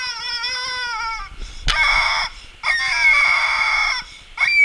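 Rubber chicken squeeze toy squeezed repeatedly, giving about four long, wavering squawks that fall in pitch, with a sharp click about two seconds in.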